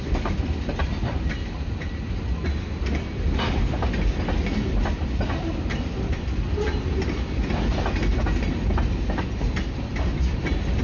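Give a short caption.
Freight train of tank cars rolling slowly past, steel wheels knocking over the rail joints over a steady low rumble.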